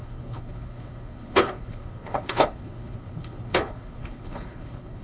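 A few sharp metallic clicks and taps, about four strong ones a second or so apart, of small screws and a screwdriver against the sheet-metal control panel of an old Maytag washing machine as the panel screws are put back in.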